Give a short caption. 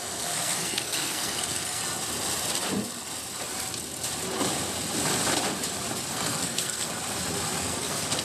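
Concrete boom pump running steadily while wet concrete pours from the boom hose onto the slab and is worked with shovels: a continuous mechanical noise with a few sharp clicks.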